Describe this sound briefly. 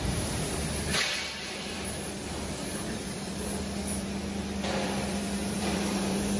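Hydraulic plate rolling machine running, its motor and hydraulic pump giving a steady hum, while steel plate is rolled between the rolls; a few sharp metal knocks ring out.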